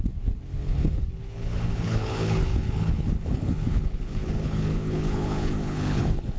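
Motorcycle engine passing on the street, its pitch rising about half a second in and then holding steady before it fades near the end, over a steady low rumble.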